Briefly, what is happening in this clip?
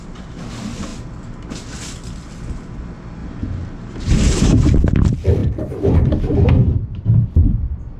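Broom sweeping dry leaves across wooden deck boards.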